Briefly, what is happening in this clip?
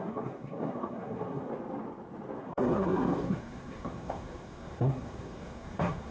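A bunch of fresh herbs rustling as the leaves are stripped off by hand.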